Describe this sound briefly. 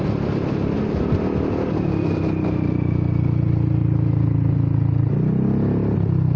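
Honda Forza 300 scooter's single-cylinder engine running through a damaged aftermarket exhaust on the move, with wind rushing past; the engine note holds steady.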